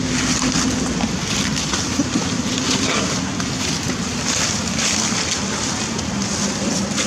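Steady low hum in the background, with brief, faint rustles and crackles of dry leaf litter as the macaques move.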